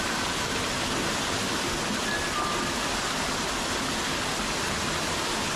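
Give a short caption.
Steady rush of falling water, loud and unchanging.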